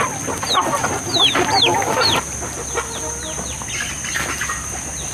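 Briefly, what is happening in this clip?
Hens clucking as they feed on live maggots.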